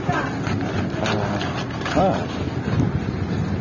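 Steady low rumble of riding along a street, with people's voices nearby; one short voiced call about halfway through.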